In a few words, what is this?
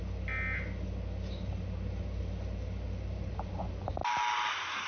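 EAS tones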